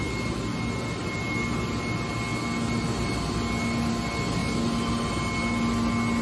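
Steady mechanical drone of a hydraulic scrap metal baler's power unit running, with a held high whine and a lower hum that grows stronger about two and a half seconds in.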